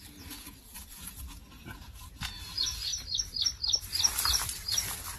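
A bird calling: a quick run of short, high chirps, about four a second, starting about two and a half seconds in, with a few more after.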